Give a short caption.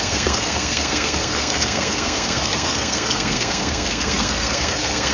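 Water from a tiered stone fountain splashing steadily: thin jets and overflow from the upper basin falling into the pool below.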